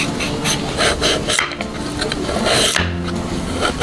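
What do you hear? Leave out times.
Kitchen knife slicing through a raw carrot on a wooden cutting board: a run of irregular crisp, scraping cuts, several ending in a sharp tap of the blade on the board.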